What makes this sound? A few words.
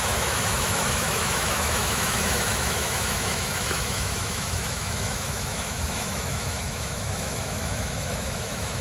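stream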